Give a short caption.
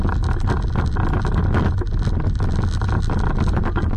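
Loud, steady rumble on a walking body-worn camera's microphone, wind and handling noise, with many small crackles throughout.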